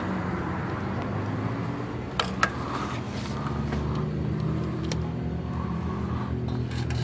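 Socket wrench working the oil pan bolts: a few sharp metallic clicks, two close together about two and a half seconds in and another a little later, over a steady low hum.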